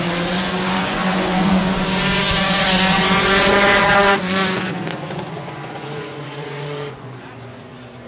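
Front-wheel-drive dirt-track race cars running at speed on a hot lap. The engine note grows louder up to about four seconds in, then drops off and fades away as the cars pass and move off down the track.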